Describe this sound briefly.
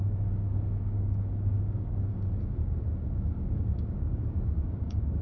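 Car driving on a highway: a steady low rumble of road and engine noise.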